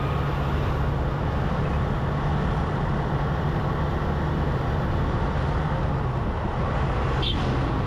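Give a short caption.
Motorcycle engine running steadily at cruising speed amid city traffic noise.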